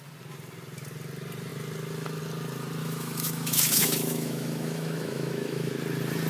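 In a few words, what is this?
engine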